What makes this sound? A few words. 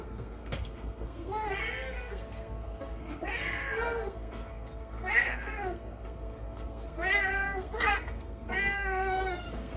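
cat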